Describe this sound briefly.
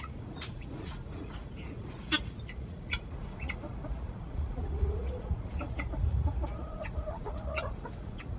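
Backyard hens clucking, with scattered short ticks and rustles around them.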